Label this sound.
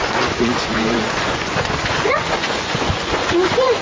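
clicks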